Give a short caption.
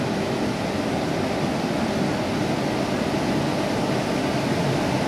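WAP-4 electric locomotive standing with its cooling blowers running: a steady fan-like whir with a low hum, growing gradually louder.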